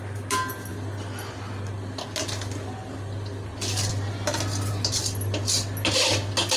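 Steel colander and plate knocking against the rim of an aluminium cooking pot as parboiled rice is tipped in to layer a biryani: a few sharp metal clinks with a short ring, a soft rush of sliding rice, then a run of louder clanks near the end. A steady low hum sits underneath.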